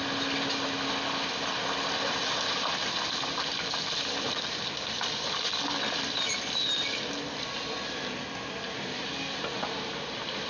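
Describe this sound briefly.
Kobelco 220 hydraulic crawler excavator working in broken rock: its engine runs steadily under load while the bucket scrapes and digs through stones, with rocks clattering and tumbling.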